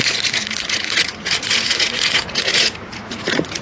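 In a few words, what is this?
plastic packaging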